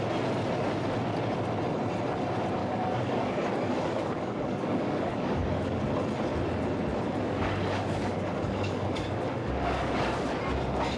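Kolkata electric tram running along its street track, heard from on board: a steady rumble and rattle of steel wheels on the rails, with a low hum coming in about halfway and a few sharper clacks near the end.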